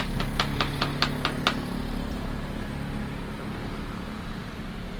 Zhengyi Rd., Guanxi Township - Cut pineapple
At the corner of the road, Traffic sound, Fruit shop, Cut pineapple
Guanxi Township, Hsinchu County, Taiwan, 25 July 2017, ~07:00